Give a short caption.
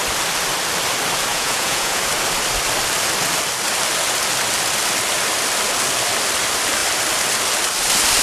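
Steady rush of a small waterfall: water pouring over smooth rock slabs into a pool.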